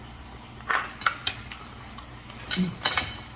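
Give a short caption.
Scattered light clinks and taps on a ceramic plate as a rice paper roll is wrapped by hand on it, a few with a short ring.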